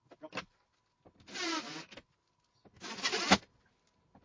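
Cordless drill-driver running in three short bursts, its whine rising and falling in pitch, as it drives wood screws through a wall bracket. A sharp click ends the second burst, about three and a half seconds in.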